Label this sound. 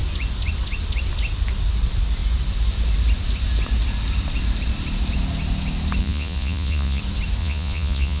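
bird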